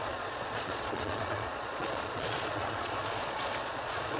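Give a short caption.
Electric commuter train running at speed, heard from on board: a steady low running rumble and hum with irregular clicks and knocks as the wheels pass over rail joints and track.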